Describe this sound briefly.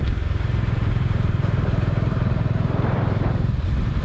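Bajaj Dominar 400 single-cylinder motorcycle engine running steadily under way, with road and wind noise.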